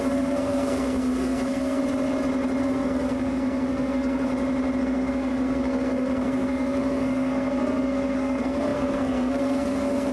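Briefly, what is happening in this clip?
Bobcat E55 mini excavator running steadily with its hydraulic Blue Diamond rotary brush cutter spinning, lowered into a brush pile from above: an even, steady hum that holds the same pitch throughout.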